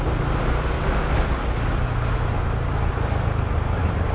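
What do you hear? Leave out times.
Modenas GT128 motorcycle engine running steadily while riding through traffic, under a heavy wind rumble on the microphone.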